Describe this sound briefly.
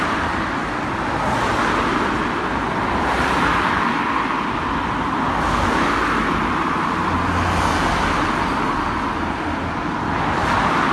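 Road traffic on a street, cars passing one after another in a steady stream.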